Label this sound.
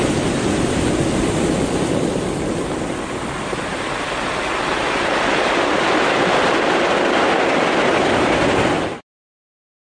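ocean waves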